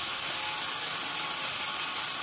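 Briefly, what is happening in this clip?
Large vertical band saw at a sawmill running and cutting coconut-trunk (glugu) timber.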